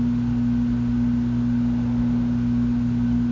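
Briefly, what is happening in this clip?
Steady electrical hum: a constant low tone with a weaker, lower tone beneath it, unchanging throughout.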